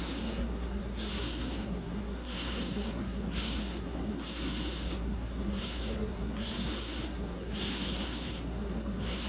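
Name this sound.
straw blowing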